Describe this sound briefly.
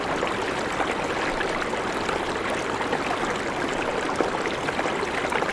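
A shallow, rocky river rushing past in a steady, even flow of water.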